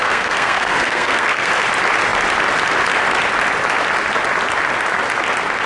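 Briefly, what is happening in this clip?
Audience applauding.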